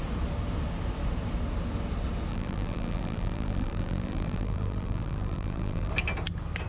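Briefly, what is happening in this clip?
Heavy tow truck's diesel engine running steadily.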